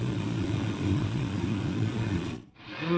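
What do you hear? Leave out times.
Floodwater of a swollen river in torrent, rushing and churning with a steady, deep rumble that does not let up.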